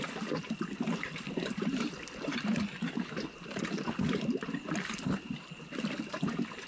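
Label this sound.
water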